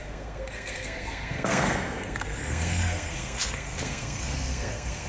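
Street ambience with a low traffic rumble, broken about one and a half seconds in by a single loud bang that dies away quickly, and a faint click a couple of seconds later.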